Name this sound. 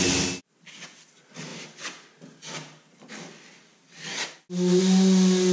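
sander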